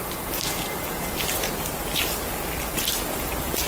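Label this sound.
footsteps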